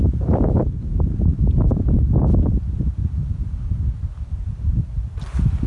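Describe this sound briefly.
Wind blowing across a phone's microphone: an uneven low rumble that swells and drops in gusts.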